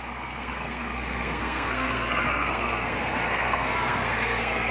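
Toll-road traffic passing: tyre and engine noise of buses, trucks and cars, growing louder over the first couple of seconds, then holding steady.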